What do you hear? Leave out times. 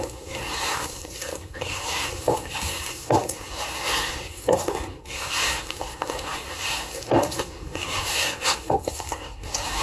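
Hand mixing thick rava dosa batter of semolina and flour in a plastic bowl.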